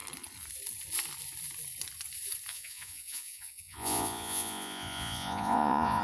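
Water buffalo bellowing: one long call starting about four seconds in, wavering in pitch and lasting over two seconds, after a few seconds of faint rustling.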